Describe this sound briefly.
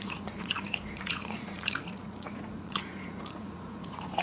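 A person chewing a mouthful of pizza close to the microphone.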